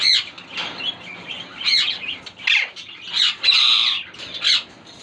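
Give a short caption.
Alexandrine parakeet calling: many short, loud calls in quick succession, some dropping in pitch.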